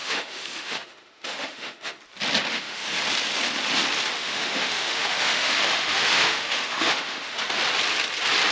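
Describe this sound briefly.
A large sheet of clear plastic film crinkling and rustling as it is unfolded and shaken out by hand.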